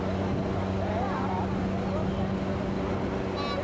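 Street noise from idling vehicles: a steady low hum with voices wavering in the background. Near the end a run of short, evenly spaced beeps starts, about two a second, as from a vehicle's warning signal.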